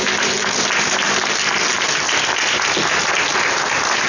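Audience applauding, while a large Chinese gong struck just before rings on and fades out in the first second and a half.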